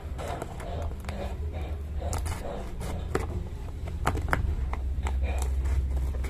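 Scissors snipping through a plastic packaging pouch: a run of irregular sharp snips with light crinkling of the plastic, over a steady low hum.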